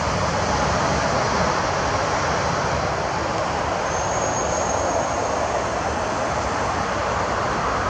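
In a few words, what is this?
background noise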